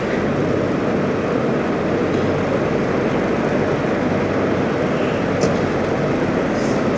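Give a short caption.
Steady rumble of idling semi-truck diesel engines.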